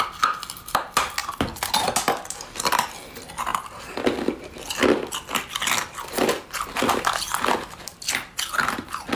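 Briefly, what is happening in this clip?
Hard clear ice chunks being bitten and chewed, many sharp, irregular crunching cracks in quick succession throughout.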